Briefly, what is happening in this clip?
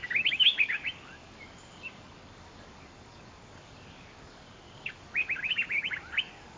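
Songbirds singing outdoors.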